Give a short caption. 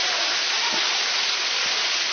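Small waterfall splashing as it falls in thin streams and drips down a sandstone rock face.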